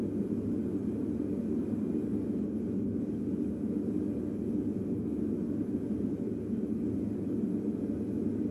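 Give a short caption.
Gas burner of a small metal-melting furnace running with a steady, even rushing noise while bronze melts in its crucible.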